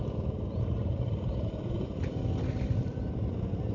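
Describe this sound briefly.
Rice transplanter's small engine running steadily as the machine plants across a flooded paddy.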